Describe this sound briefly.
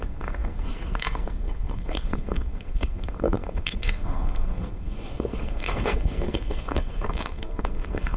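Close-miked eating sounds of a soft matcha and red bean cream cake: wet chewing with sharp mouth clicks at irregular intervals.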